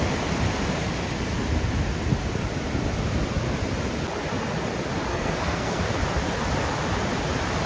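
Ocean surf breaking and washing up the beach, a steady roar of rushing water.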